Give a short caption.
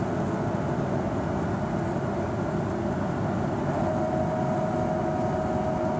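Steady cabin noise of a Boeing 737-800 in flight, heard from a window seat: the CFM56 engines and the airflow make a constant rumbling hiss.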